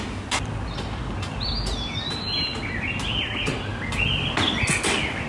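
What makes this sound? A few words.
footsteps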